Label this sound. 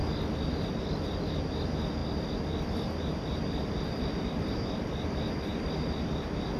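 crickets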